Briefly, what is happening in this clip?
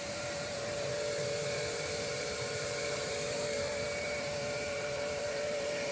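Clif Max domestic electric car washer (pressure washer) running under test, its motor and pump giving a steady hum under the hiss of the high-pressure water jet from the gun.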